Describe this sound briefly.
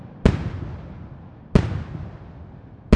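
Aerial firework shells bursting overhead in a steady sequence.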